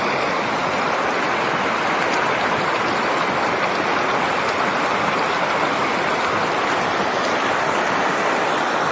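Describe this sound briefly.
Steady rush of a stream, a constant wash of flowing water.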